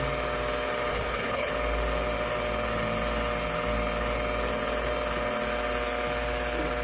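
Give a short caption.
Luxel electric hand mixer running steadily, its beaters whipping egg whites into meringue.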